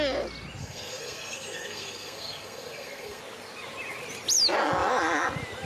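Small birds singing in the background, with a sharp, falling whistle about four and a half seconds in and a short, louder burst of sound just after it.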